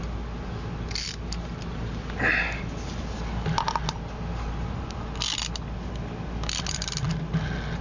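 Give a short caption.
Metal oil filter housing of a Toyota 2GR-FE cartridge oil filter being handled.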